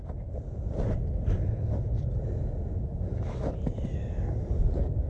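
Wind buffeting the camera microphone: a steady low rumble, with a few faint clicks and rustles.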